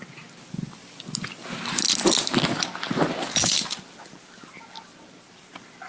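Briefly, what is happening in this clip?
Two bursts of scuffling and handling noise as the cat scrambles off the hand.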